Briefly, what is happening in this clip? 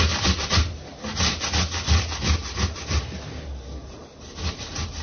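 Ripe tomatoes being grated on a stainless steel box grater: fast, steady rasping strokes in runs, broken by short pauses.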